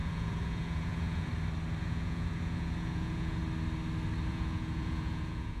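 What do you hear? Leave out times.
Piper PA-18 Super Cub seaplane's engine and propeller running steadily, heard from inside the cockpit.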